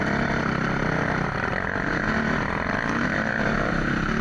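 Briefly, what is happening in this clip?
Off-road motorcycle engine running under way, its pitch repeatedly rising and falling with the throttle.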